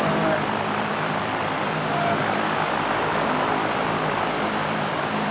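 Large drum fan running steadily: an even rush of air with a low motor hum.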